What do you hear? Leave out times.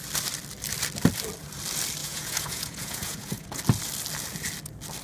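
Plastic wrapping crinkling and cardboard packing rustling, with scattered light knocks and clicks as packed appliance parts are handled and pulled out of a box.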